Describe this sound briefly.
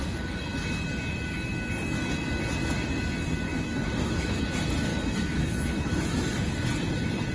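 Union Pacific mixed freight train's cars rolling past a grade crossing: a loud, steady rumble and rattle of wheels on rail, with thin steady high tones running over it.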